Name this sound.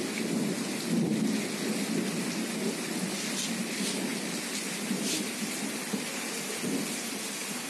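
rain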